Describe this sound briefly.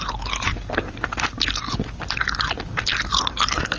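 Close-up chewing of sugar-coated Fini gummy candies, picked up by a binaural microphone: wet, squishy mouth sounds with frequent sharp clicks.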